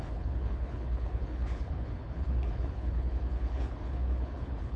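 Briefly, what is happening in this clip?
Steady low rumble of a cargo ship's running engine, with a few short clicks now and then.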